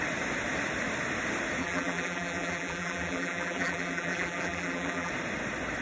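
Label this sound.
firework fountain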